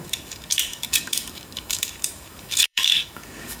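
Scattered light clicks and taps of metal nuts and bolts and hard 3D-printed plastic parts being handled as nuts are fitted by hand.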